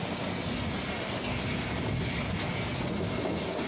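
Distant train passing: a low, steady rumble.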